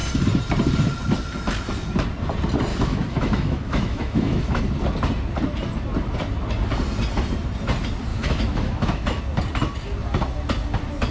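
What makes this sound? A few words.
train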